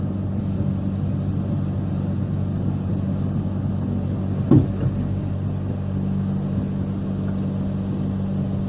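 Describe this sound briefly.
Steady low hum of a car engine idling, heard from inside the cabin.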